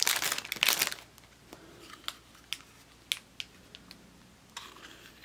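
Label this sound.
plastic packaging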